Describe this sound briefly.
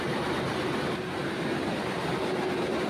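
Cotton comber machines running: a loud, steady mechanical clatter with a constant hum underneath.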